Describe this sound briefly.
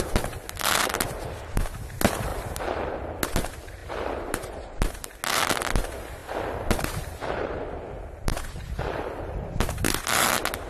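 Fireworks salute battery firing: a long, irregular series of loud, sharp bangs.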